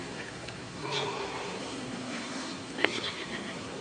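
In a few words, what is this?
bird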